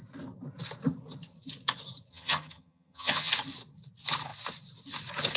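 Rapid, irregular scribbling strokes as a shape is coloured in by hand with a stylus, with a low steady hum underneath. The strokes start about a third of half a second in and run in uneven bursts to the end.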